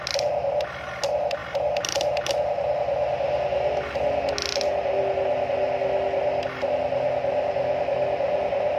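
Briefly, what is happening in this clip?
Huina radio-controlled toy excavator working, a steady whir from its electric motors and gearboxes as the boom and arm lift. The whir breaks off and changes note several times, with a few sharp clicks from the gears.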